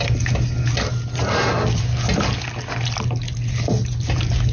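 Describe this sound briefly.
Raw chicken wings being hand-mixed in marinade and seasoning in a metal pot with a vinyl-gloved hand: faint, irregular wet squelches and slaps.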